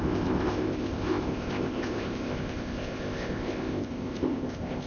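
Ford F-250 pickup with a front Boss snow plow, engine running steadily as it pushes snow, with a continuous rumbling, clattering scrape from the blade riding over the snow-covered pavement.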